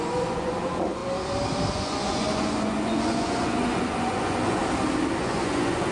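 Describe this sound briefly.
Keihan electric commuter train running past and accelerating, its motor whine rising slowly in pitch over rail and wheel noise.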